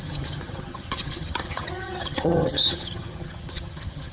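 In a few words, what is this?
tennis racket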